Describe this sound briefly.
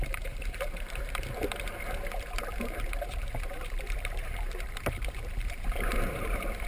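Muffled underwater sound picked up by a GoPro in its waterproof housing: a steady low rumble of moving water.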